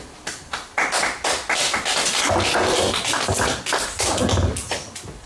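A congregation claps in applause. It starts about half a second in, swells, then dies away near the end.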